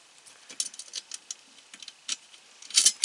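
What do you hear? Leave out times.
Metal mounting bracket, bolts and nuts clinking and rattling as a solar panel is fitted by hand onto its tilting mount.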